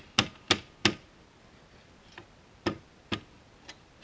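Sharp knocks and clicks from a corded circular saw being handled on a plywood sheet. There are four quick ones in the first second and two more about three seconds in, with no motor running.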